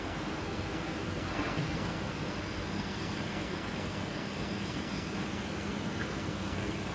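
CNC router spindle cutting grooves into a wood panel, a steady machine noise with a low hum that holds throughout.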